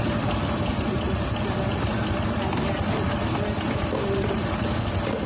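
A steady engine running noise with a fast low flutter and a faint hiss, broken by two short sharp knocks about four and five seconds in.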